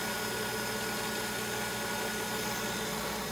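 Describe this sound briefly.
Stainless-steel sugar grinding mill running steadily, its motor and grinder humming as it mills sugar into powder.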